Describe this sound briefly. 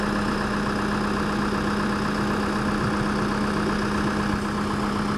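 Case 580N backhoe loader's four-cylinder diesel engine idling steadily with an even hum, broken by a couple of brief knocks.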